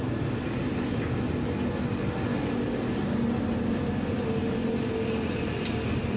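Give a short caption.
Steady engine hum of motor traffic on the street.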